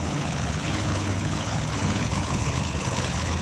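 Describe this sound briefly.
Grave Digger monster truck's supercharged V8 engine running loudly and continuously, with no break in the sound.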